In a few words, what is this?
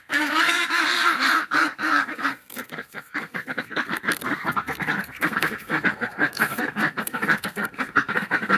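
duck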